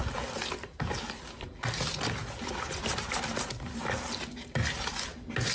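Runny batter being mixed by hand in a plastic basin: irregular wet swishes and squelches, with a few sharper knocks against the basin.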